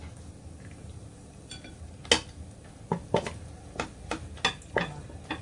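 A utensil clattering against a wok and plate as braised chicken is scooped out to serve: one sharp clack about two seconds in, then a run of lighter knocks and scrapes through the second half.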